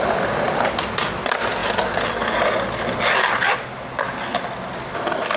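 Skateboard wheels rolling over rough pavement, a steady grinding rumble broken by a dozen or so sharp clicks as the wheels cross cracks and joints.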